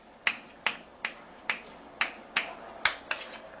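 Stick of chalk tapping and clicking against a chalkboard while words are written, about nine short, sharp taps at roughly two a second.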